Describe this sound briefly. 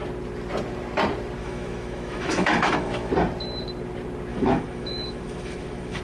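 Frozen avocado and a glass cup clattering on the counter.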